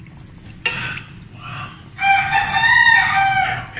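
A rooster crowing, a short note about a second in and then a long held call in the second half, over the faint sizzle of battered banana slices frying in oil.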